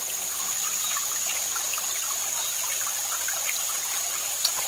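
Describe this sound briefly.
Small trickle of water running steadily over rocks, with a faint steady high-pitched whine underneath and a couple of single clicks.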